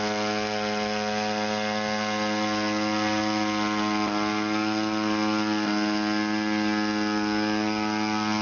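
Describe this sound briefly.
Engine and rotor of a homemade manned crop-spraying rotorcraft in flight, a loud, steady drone with a clear, even pitch that dips briefly a few times.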